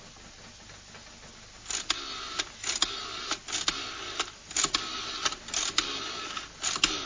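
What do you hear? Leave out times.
Rotary telephone being dialled.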